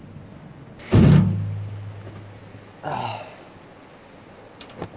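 Pickup truck tailgate dropped open with a loud metal thunk about a second in, ringing low for a moment after. A short sigh-like breath follows, and a couple of light knocks come near the end.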